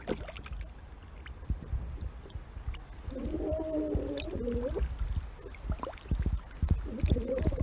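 Shallow river water splashing and sloshing around a fish being held and handled at the surface, with low knocks and bumps close to the microphone. Twice, about halfway through and again near the end, a muffled wavering warble rises and falls over the water noise.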